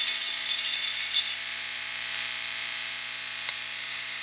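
A 250-volt AC electromagnet buzzing steadily with mains hum. A single click near the end.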